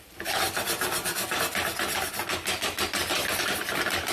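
A silicone spatula scraping and stirring chicken wings through sauce in a stainless steel skillet. A fast run of strokes, several a second, starts about half a second in.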